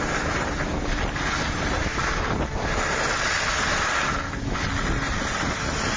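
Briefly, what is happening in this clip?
Skis hissing and scraping over a groomed piste during a downhill run, with wind rushing over the microphone.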